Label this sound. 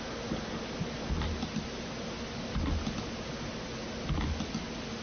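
computer mouse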